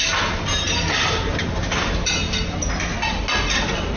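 Dining-room clatter: scattered clinks of dishes and cutlery over a steady low hum, cutting off abruptly near the end.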